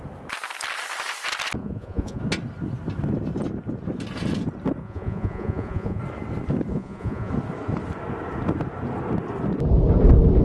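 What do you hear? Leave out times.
Wind buffeting the microphone.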